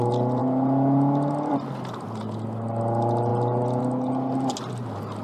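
Vauxhall Astra VXR's turbocharged four-cylinder engine through a Cobra 2.5-inch de-cat front pipe and non-resonated cat-back exhaust, heard from inside the cabin. It pulls hard with its note climbing in pitch, drops suddenly at an upshift about one and a half seconds in, climbs again, then eases off about four and a half seconds in to a steady, quieter cruising drone.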